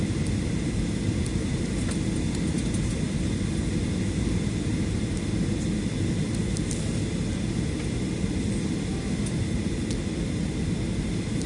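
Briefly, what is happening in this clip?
Steady cabin noise inside a Boeing 737-800 descending on approach: a low drone of its CFM56 turbofan engines and rushing airflow, with a thin, steady high whine.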